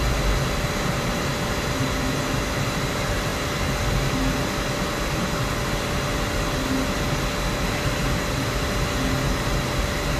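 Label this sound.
machine hum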